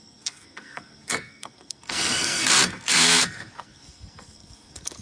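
Cordless drill driving a 1/4-inch hex bolt into a nylon lock nut to fasten a tilting bracket to a solar panel: two short runs of the motor, the second louder, after a few light clicks of handling.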